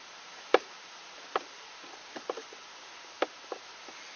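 Short, sharp clicks at an uneven pace, about one every second with smaller ticks between, as a screwdriver is turned by hand to drive a 1-inch #8 Robertson screw through the armrest hinge into its plastic anchor.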